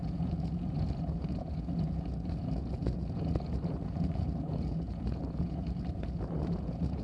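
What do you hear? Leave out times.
Bicycle riding over a dirt and gravel trail, heard through a handlebar-mounted camera: a steady rumble of tyres and frame vibration with a constant low hum.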